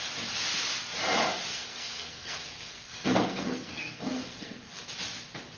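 Clear plastic wrapping crinkling and rustling in irregular bursts as a wrapped microwave oven is handled and turned around.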